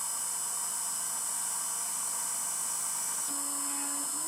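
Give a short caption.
Emco F1 CNC milling machine running a spot-drilling cycle: the spindle motor runs steadily with a hum and high hiss.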